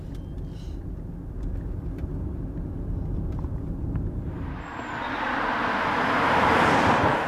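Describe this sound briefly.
Cars passing on a road over a low steady rumble.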